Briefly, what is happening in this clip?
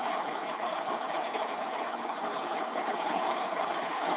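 Steady, even rushing of heavy rain and floodwater pouring down a hillside, heard through a camcorder tape's playback with no deep bass.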